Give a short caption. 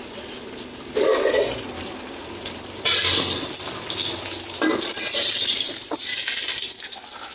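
Pieces of cassava deep-frying in hot oil in an aluminium wok.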